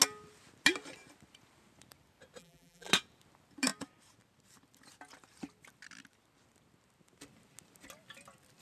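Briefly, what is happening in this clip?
Kettle over a small wood campfire.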